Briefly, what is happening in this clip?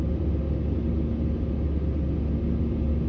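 Steady engine and airflow noise inside the passenger cabin of a jet airliner in its climb after take-off, with a low hum that pulses on and off at an even pace.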